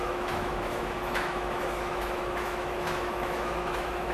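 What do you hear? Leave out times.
Sneakers landing on a wooden floor during jumping jacks: a long rhythmic run of light ticks and taps, over a steady hum.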